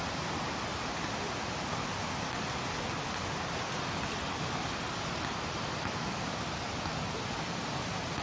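Steady hiss of surf and wind, with faint soft thuds of a football being juggled on the foot, roughly once a second.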